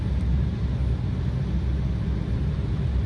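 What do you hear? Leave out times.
Steady low-pitched cabin noise inside an Embraer 195 airliner descending on approach: the rumble of its engines and the airflow, with a faint steady hum over it.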